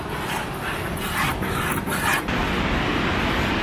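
Cow being hand-milked into a plastic bucket: a few short squirts of milk hitting the bucket in the first half. About two and a half seconds in, this gives way to a steady rush of outdoor background noise.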